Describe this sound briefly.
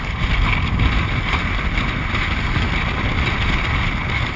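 Land yacht under sail across a dry lake bed: steady wind and rolling noise.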